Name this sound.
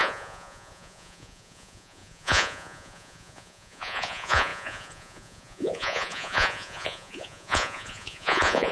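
cracks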